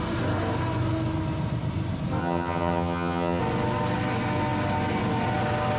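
Union Pacific freight locomotive horn blowing a held chord over the heavy rumble of GE diesel locomotives and double-stack well cars rolling past. A stronger, long horn blast starts about two seconds in and cuts off near the end.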